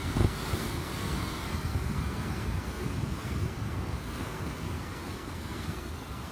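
Rough sea surf breaking and washing over shoreline rocks in a continuous roar of foam, with wind gusting on the microphone underneath.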